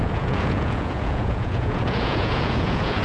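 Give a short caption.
Wind buffeting the microphone of a moving motorbike: a steady, loud rush with heavy low rumble.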